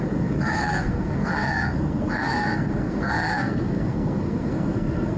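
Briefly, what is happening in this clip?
Crow cawing.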